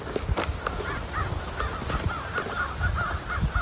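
A bird calling faintly in a quick run of short, arched notes, about four a second, starting about a second in.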